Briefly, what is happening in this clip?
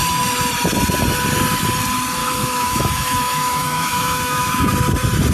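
Roofing spray rig running with a steady high whine while the wand lays down cold fluid-applied emulsion with chopped fiberglass.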